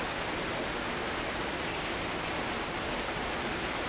Cologne, Heavy Rain
Rain falling on trees in an inner court yard
Cologne, Germany, 21 July 2009